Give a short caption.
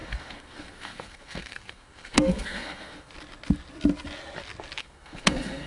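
Leveraxe splitting axe striking a firewood round again and again.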